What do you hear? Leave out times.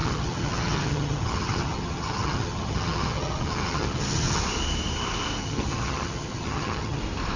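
City buses running and manoeuvring, their diesel engines rumbling over general traffic noise, with a few brief high-pitched squeals or toots scattered through.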